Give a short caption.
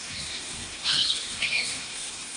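Wild birds calling and chirping on and off over quiet outdoor ambience, with a few soft low thumps.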